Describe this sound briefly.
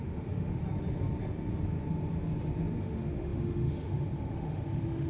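Inside an Irish Rail 8520 class DART electric multiple unit running along the line: a steady rumble of the carriage and wheels on the rails, with a faint steady whine.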